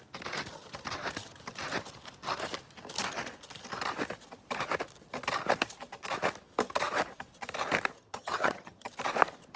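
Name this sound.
footsteps in snow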